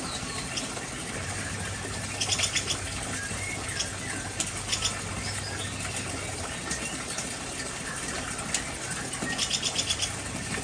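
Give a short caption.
Aviary songbirds calling: scattered high chirps and short rapid trills.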